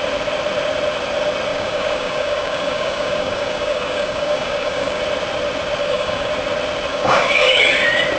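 A steady, even mid-pitched hum. About seven seconds in there is a brief rustle, and near the end a few short, sharp sounds.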